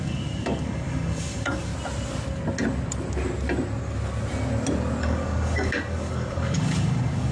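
Sharp metallic clicks about once a second, with a pair near the middle, as a rack-end tool is worked on the steering rack's inner tie rod, over a steady low hum.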